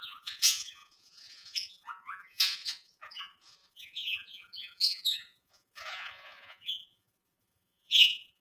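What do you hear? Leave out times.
Budgerigar warbling.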